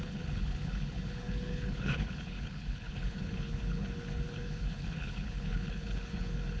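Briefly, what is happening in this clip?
Kawasaki Versys 1000's inline-four engine accelerating hard at high speed.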